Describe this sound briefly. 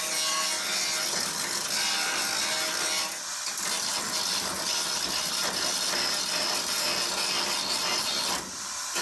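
Oxy-acetylene torch welding on a vehicle's metal body: a steady, rough rushing noise.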